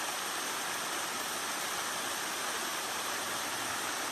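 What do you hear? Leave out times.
Steady rush of falling water from a rain-swollen waterfall cascading down a rock face into a rocky creek.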